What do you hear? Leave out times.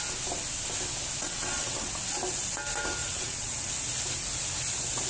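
Metal slotted spatula stirring and scraping shredded vegetables around a hot wok, with irregular clinks of steel on the pan over a steady sizzle.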